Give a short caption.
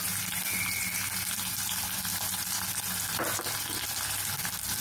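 Sliced red onions sizzling and crackling in hot oil in a stainless steel kadai, freshly added to the pan.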